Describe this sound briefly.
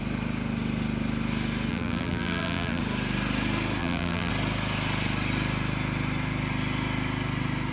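Toro TimeCutter SS3225 zero-turn mower engine running steadily just after starting.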